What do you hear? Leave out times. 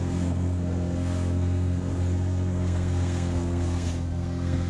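Small fishing boat's engine running steadily under way, over the rush of water and wind.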